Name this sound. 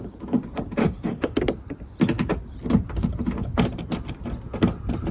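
socket wrench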